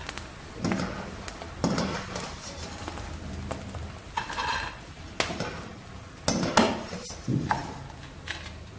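Wire-mesh spider strainer scraping and clinking against a metal kadhai while fried gond puffs are scooped out of ghee, in about eight irregular scrapes and taps.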